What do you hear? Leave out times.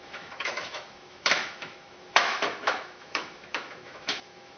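Hand ratchet tightening the screws of a carbon fiber diffuser fin: irregular sharp clicks and knocks with a few short rasping runs of clicking, some sounds stopping and starting again.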